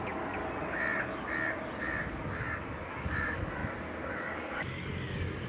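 A crow cawing: a series of about six short harsh caws, roughly two a second, with a few faint high bird chirps near the start.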